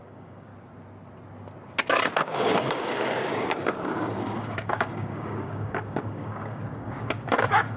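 Roller skate wheels hitting and grinding along a concrete ledge. A clatter of knocks about two seconds in runs into a scraping grind for about two seconds, followed by scattered clacks and another quick cluster of loud knocks near the end.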